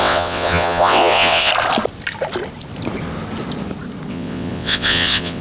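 Shallow lake water splashing and sloshing as a carp is released by hand and swims off, dying away about two seconds in. A short rustling noise follows near the end.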